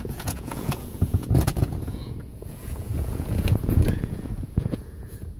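Handling noise from a clear plastic blister pack: scattered clicks and rustles as it is moved, quieter for the last second or so.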